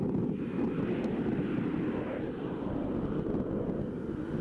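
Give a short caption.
Airbus A321 jet engines running at taxi power as the airliner turns on the runway, heard under heavy wind buffeting on the microphone.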